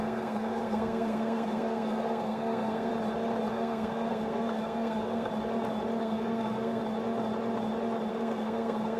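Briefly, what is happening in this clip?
Cuisinart Express Slicer, Shredder and Spiralizer's electric motor running with a steady, even hum while a zucchini is pushed down the feed tube and cut into slices that drop into the bowl.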